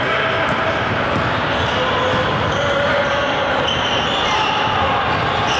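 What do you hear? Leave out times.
Live basketball scrimmage sound: a ball bouncing on a hardwood gym floor with repeated sharp thuds, under continuous overlapping voices of players and onlookers calling out in a large gym.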